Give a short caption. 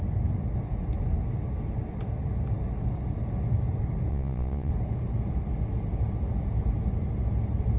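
Car driving on a snow-covered road, heard inside the cabin: a steady low rumble of tyres on packed snow with the engine running underneath.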